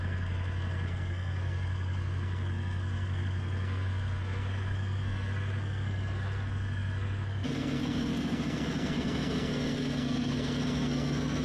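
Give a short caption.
Toyota LandCruiser 76's V8 turbo-diesel engine running steadily under load while driving a 4WD track.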